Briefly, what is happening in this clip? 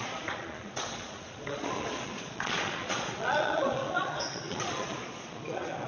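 Badminton rackets striking a shuttlecock in a men's doubles rally.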